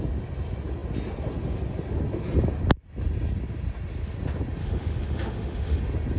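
Freight train of tank cars rolling past close by: a steady rumble of steel wheels on rail. About two and a half seconds in there is one sharp click, and the sound drops out for an instant after it.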